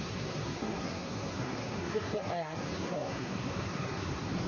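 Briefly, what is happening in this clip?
A fire truck's engine running steadily and loudly, with a constant low drone, while people's voices come through now and then.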